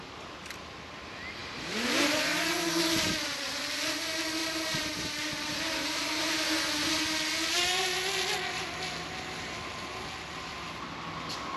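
Diesel locomotive air horn sounding one long blast of about six and a half seconds, sliding up in pitch as it comes on and then holding steady, over a faint low diesel hum.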